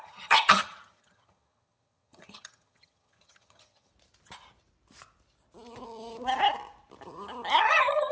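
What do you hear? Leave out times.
Shiba Inu howling: long, wavering, pitched cries in two bouts.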